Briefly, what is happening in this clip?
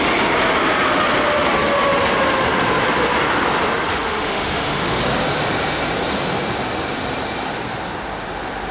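Tatra KT4 articulated trams running along street track, their motors whining in tones that glide up and down, with road traffic behind.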